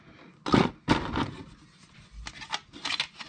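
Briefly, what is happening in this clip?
Handling noise from an unboxing: scattered clicks and knocks as packaging and small parts are moved.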